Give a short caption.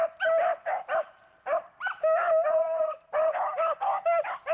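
A pack of beagles baying and yelping almost without pause, several voices overlapping, as they work a rabbit's scent. The chorus drops off briefly a few times.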